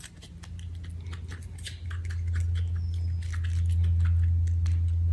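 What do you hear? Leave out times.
Wet, coloured paper pulp being scooped from tubs and mixed in the palm of a hand, giving many small squishy clicks and scrapes.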